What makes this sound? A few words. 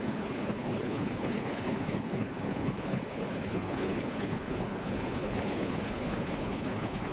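train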